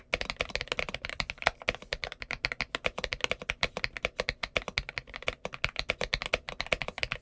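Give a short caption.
Steady fast typing on a GMK87 mechanical keyboard fitted with Leobog Graywood V4 switches and Cherry-profile dye-sub PBT keycaps.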